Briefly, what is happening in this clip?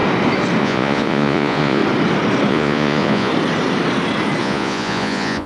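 A freight train of bogie tank wagons rolling past, a steady loud noise of wheels on the rails.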